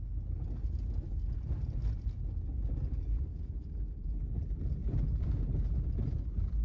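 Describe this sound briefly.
A vehicle driving, heard as a low rumble of engine and tyres that rises and falls in loudness.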